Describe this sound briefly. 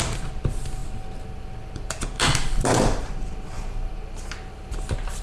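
Small trading-card boxes handled and set down on a table: scattered taps and knocks with handling rustle between them.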